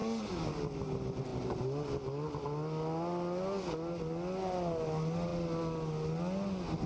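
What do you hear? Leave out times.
Snowmobile engine running under way, its pitch rising and falling again and again as the throttle is opened and eased off.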